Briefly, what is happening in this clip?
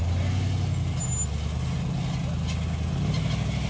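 Rock-crawler buggy's engine revving under load as it climbs a rock ledge, its pitch stepping up and down.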